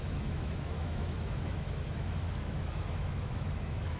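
Off-road adventure motorcycles running on an indoor dirt track: a loud, steady low rumble in a large exhibition hall.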